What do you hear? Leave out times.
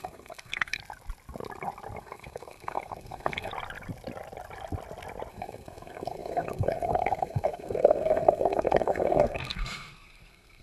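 Underwater sound heard through an action-camera housing: faint scattered clicks and crackles.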